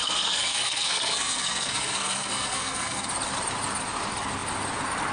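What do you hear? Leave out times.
Radio-controlled ECX 2WD electric stadium truck driving on grass, its electric motor and gears giving a high whine that climbs as it takes off and rises and falls with its speed.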